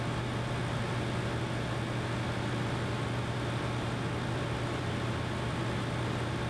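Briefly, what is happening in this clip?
Shinco 12,000 BTU portable air conditioner running with its compressor on: a steady low hum under the rush of its fan.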